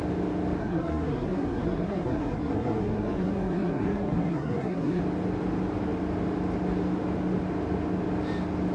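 Twin Volvo Penta IPS500 diesel engines of a Sessa C42 motor yacht running steadily under way at planing speed: a constant drone with an even hum that holds one pitch throughout.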